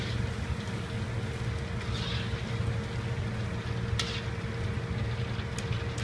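Steady rumble of a commercial wok range and its exhaust hood, with faint sizzling from a wok of hot oil. A few light metal clinks, from a ladle against a wire strainer, come about three and a half seconds in and again near the end.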